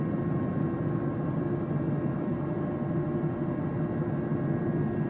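Helicopter in flight heard from inside the cabin: the turbine engine and rotor run in a steady dense rumble, with a few steady whining tones above it.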